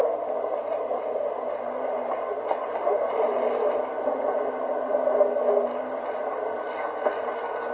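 Onboard sound of a stripped-out banger racing car running on the track: engine and cabin rattles with small knocks. It sounds thin and tinny, with no bass, as picked up by the in-car camera.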